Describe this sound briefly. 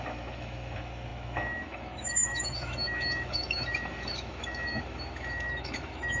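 Komatsu PC200 hydraulic excavator's diesel engine running steadily.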